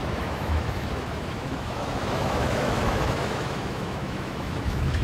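Sea waves washing onto the beach, one wave swelling up and subsiding about halfway through, with wind starting to rumble on the microphone near the end.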